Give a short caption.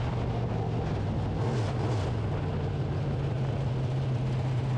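Dirt late model race car's V8 engine running at a mostly steady speed, heard from inside the car.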